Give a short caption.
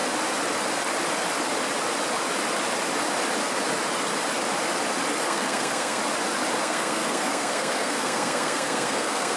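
Shallow mountain stream rushing over a stony bed and a small riffle, a steady, even sound of running water.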